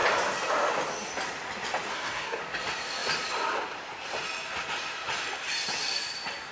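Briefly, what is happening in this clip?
Freight train wagons rolling past on steel wheels, clattering over the rail joints with a faint high wheel squeal now and then.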